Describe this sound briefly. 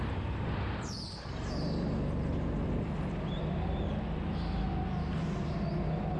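Go-kart engine heard onboard at racing speed, its pitch rising and falling through the corners.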